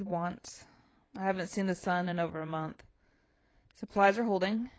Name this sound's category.
Speech > Solo speech